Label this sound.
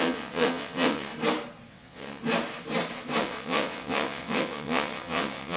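sawing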